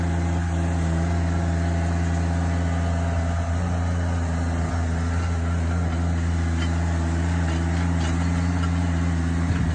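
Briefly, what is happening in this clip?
Engine of an Altec tracked compact aerial lift running at a steady speed, one even low hum, while the machine crawls along on its rubber tracks.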